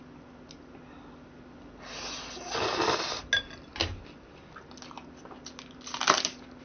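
Close-up eating sounds: a hissing slurp of instant noodles two to three seconds in, then one crisp crunch just after six seconds as a raw green onion stalk is bitten, with a few smaller chewing clicks.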